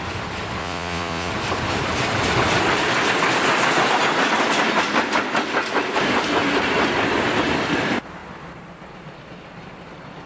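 Steam train with double-deck coaches passing close by, growing louder as it nears, then wheels clattering rapidly over the rail joints as the coaches go past. About two-thirds of the way through it cuts off suddenly to a much quieter steady sound.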